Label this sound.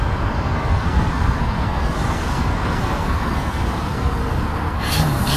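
model airplane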